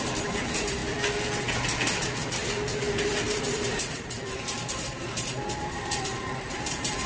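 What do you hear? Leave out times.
Wire shopping cart rolling and rattling along a store aisle floor, a continuous clattering rumble.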